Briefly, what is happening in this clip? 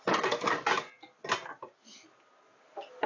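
Kitchenware being handled at a counter.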